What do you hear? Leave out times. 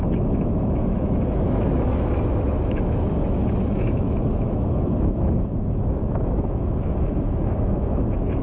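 Steady, loud low rumble of road and wind noise from a vehicle travelling at about 50 km/h on a paved road.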